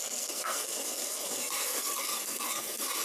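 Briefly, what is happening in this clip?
Tomato-onion masala sizzling in a pressure cooker on the stove.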